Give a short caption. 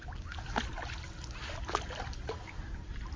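Small splashes and sloshing of water in the shallows as a hooked carp is played at the bank.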